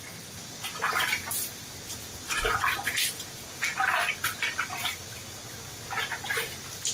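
Water splashing and sloshing in a plastic bucket as a cat is washed by hand, in faint, irregular bursts.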